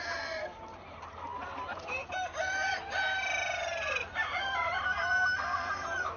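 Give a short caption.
A large flock of free-range native chickens: several roosters crowing one after another and over each other, with hens clucking underneath.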